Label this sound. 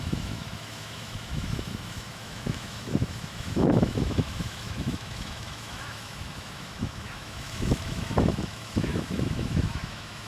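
telehandler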